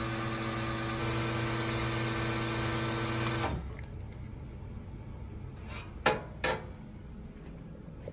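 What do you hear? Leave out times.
Commercial espresso machine.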